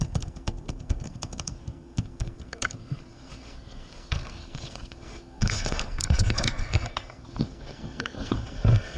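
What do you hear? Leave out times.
Typing on a Lenovo laptop keyboard: a steady run of irregular key clicks.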